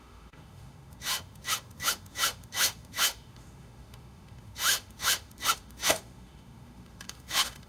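Cordless drill driving a screw through a flexible shaft extension, pulsed in short bursts about two or three a second: a run of six, a pause, a run of four, then one more at the end.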